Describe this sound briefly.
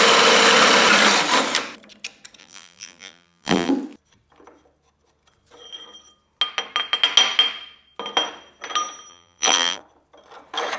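Cordless drill spinning a hole saw through steel tube held in a tube notcher, coping the tube end, in two long steady cuts.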